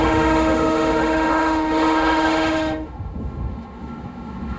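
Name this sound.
freight train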